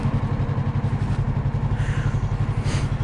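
Yamaha R3 parallel-twin motorcycle engine running under light throttle as the bike pulls away at low speed, a steady, evenly pulsing exhaust note.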